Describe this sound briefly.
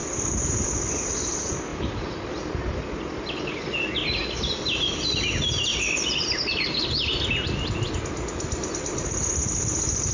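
Birds chirping and singing in repeated bursts of quick calls.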